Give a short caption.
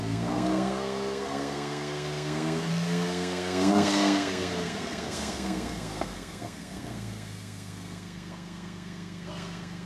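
Ford Ranger Raptor's engine revved while stationary.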